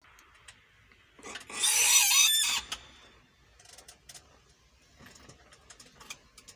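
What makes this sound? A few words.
tractor engine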